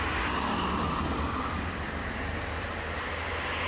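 Highway traffic: cars passing at speed, a steady noise of tyres and engines with a low rumble, easing slightly over the first seconds.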